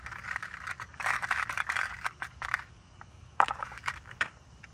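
Close rattling and scraping with many scattered clicks, the noise of something being handled; a sharp click about three and a half seconds in is the loudest.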